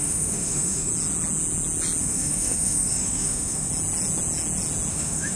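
Night insects: a steady high-pitched buzz with a second insect chirping evenly about two or three times a second, over a low rumble.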